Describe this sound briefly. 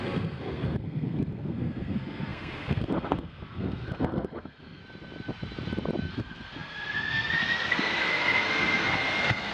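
Boeing 767's jet engines spooling up to takeoff power.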